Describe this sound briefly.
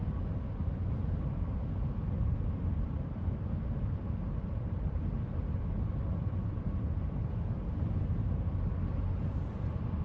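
Steady road noise inside a car's cabin at freeway speed: a low rumble of tyres and engine, with a faint even hum above it.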